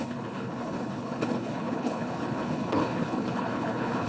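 Steady room tone with a low hum, picked up by the courtroom microphones, and one sharp knock or click about three seconds in.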